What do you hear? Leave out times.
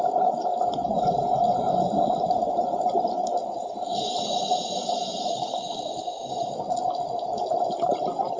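Underwater ambience around scuba divers.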